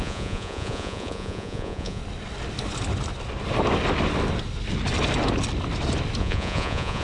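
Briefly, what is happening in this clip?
Wind rushing over the microphone of a mountain bike descending a dirt flow trail, over the rolling rumble of knobby tyres on packed dirt, with scattered clicks and rattles from the bike over bumps.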